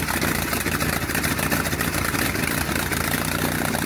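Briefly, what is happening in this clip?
The 1905 Darracq 200 hp's 25-litre V8 running stationary through open exhaust stubs: a loud, rapid stream of firing pulses.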